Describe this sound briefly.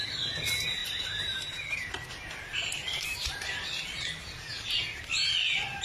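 Songbirds chirping and calling over a faint steady outdoor background.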